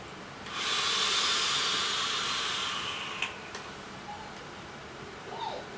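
An e-cigarette with a sub-ohm coil (0.25 ohm, 39 W) being drawn on. About half a second in, a steady hiss of air and vapour starts; it lasts about two and a half seconds and then stops, followed shortly by a single soft tick.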